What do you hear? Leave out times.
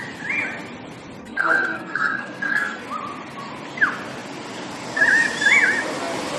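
Birds chirping in short, repeated calls.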